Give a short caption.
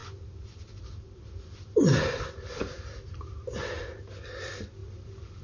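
A man grunting and blowing out hard, sharp breaths in a string of short bursts, from heavy physical strain while forcing a solid rubber tyre onto a scooter wheel rim by hand.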